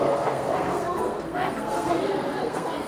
Soundscapes > Urban
Cinema full of teenagers
Just a buncha yapping in a big room
yapping, talking, ambience, loud, voices, room, people, theater, yap, cinema